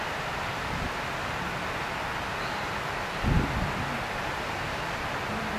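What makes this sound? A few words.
wind noise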